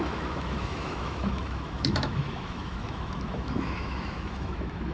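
Steady wind buffeting the microphone over water lapping against a small boat's hull, with a short cluster of sharp clicks about two seconds in.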